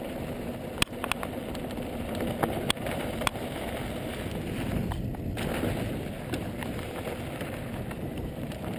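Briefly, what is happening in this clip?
Ibis Mojo HD mountain bike ridden over a dirt trail: a steady rush of wind on the microphone and tyre rumble.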